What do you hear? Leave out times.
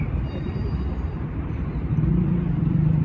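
An engine running.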